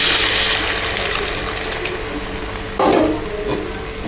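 Tamarind water poured from a cup into a pan of simmering spiced curry, the splashing pour fading away over the first second or so and leaving a low bubbling simmer. A single sharp knock sounds about three seconds in.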